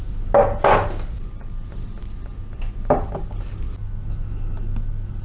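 Terracotta pots knocking as they are set down on a marble counter: two knocks close together about half a second in, and a third, quieter one about three seconds in.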